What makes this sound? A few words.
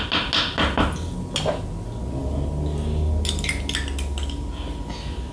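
pen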